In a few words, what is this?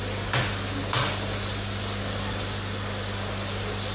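power plug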